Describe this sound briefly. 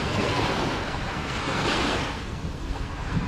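Small Black Sea waves washing onto a sandy beach in repeated swells, with wind buffeting the microphone.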